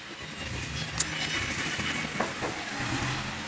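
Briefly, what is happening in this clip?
A low background rumble with a steady engine-like hum, broken by a few sharp clicks and taps.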